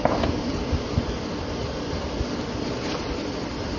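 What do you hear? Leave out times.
Wind buffeting the microphone: a steady rushing noise with uneven low gusts, plus a couple of faint clicks.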